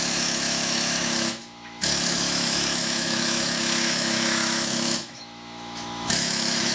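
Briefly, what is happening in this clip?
Pneumatic medium-barrel air hammer with an angled scaling chisel hammering against a concrete block wall, chipping plaster off. It runs in long steady bursts, cut by short pauses several times.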